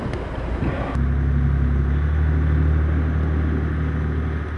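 A motorboat engine droning steadily at a low pitch, starting about a second in after softer rushing noise.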